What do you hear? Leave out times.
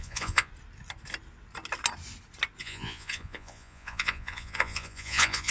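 Irregular light metallic clicks and taps of hand tools working the piston pin and its lock clip out of a truck air compressor's piston.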